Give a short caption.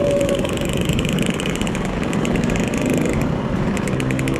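Motor scooter engine running under way, mixed with wind and road noise.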